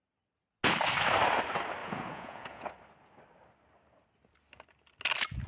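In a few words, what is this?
shotgun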